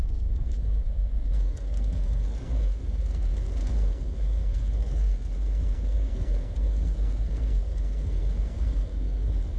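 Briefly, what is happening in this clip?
Jeep Wrangler engine idling with a steady low rumble, heard inside the cabin.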